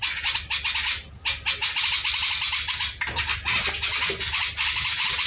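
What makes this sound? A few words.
bird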